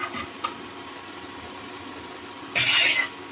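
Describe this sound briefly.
Metal skimmer scraping and clattering against the inside of a cooking pot in several short bursts while boiled bathua greens are scooped out, over a steady background hum.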